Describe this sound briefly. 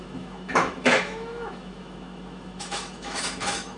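Knocks and clatter.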